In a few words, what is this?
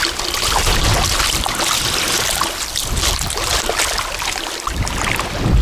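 wind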